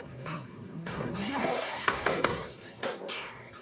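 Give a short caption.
Dishes and a plastic bowl clattering in a stainless-steel kitchen sink, with irregular knocks and a couple of ringing clinks, along with some splashing water as pak choy soaking in salted water is handled and lifted out.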